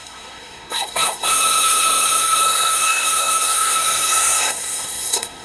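Hand-held power tool running bolts into a cutter pump's back plate. Two short trigger blips rising in pitch about a second in, then a steady high whine for about three seconds that cuts off, and one brief burst shortly after.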